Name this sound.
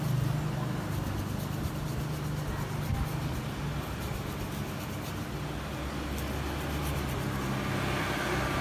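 vehicle engine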